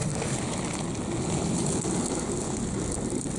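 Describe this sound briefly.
Footsteps crackling and rustling through short grass and dry fallen leaves, over a low wind rumble on the microphone.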